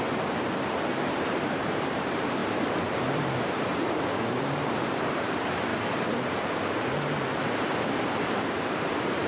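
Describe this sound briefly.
The Aare river rushing through a narrow rock gorge: a loud, steady noise of fast-flowing water.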